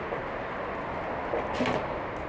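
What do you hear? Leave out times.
A few short knocks and clanks as a bucket and a large metal cooking pot are handled and set down, over a steady background hiss.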